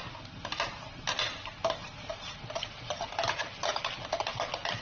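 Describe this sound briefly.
Ground chili, garlic and tomato spice paste sizzling as it is spooned into hot oil in a wok, the sizzle growing steadily louder.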